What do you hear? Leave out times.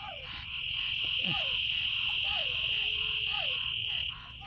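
Chorus of frogs in a rain-flooded field.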